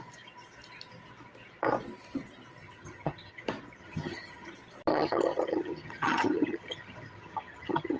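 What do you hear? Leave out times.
Plastic Lego bricks clicking and clattering as they are picked up, pressed together and set down on a wooden table.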